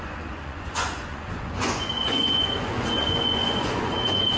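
Dubai Tram station doors sliding open with a few clunks while a high warning beep sounds three times, the door-open signal, over the low rumble of the tram standing at the platform.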